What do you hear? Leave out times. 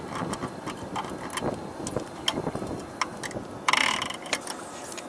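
Scattered light clicks and clinks of hand tools and small metal parts being handled.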